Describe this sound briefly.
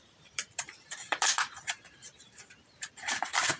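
Scissors cutting through a plastic blister pack.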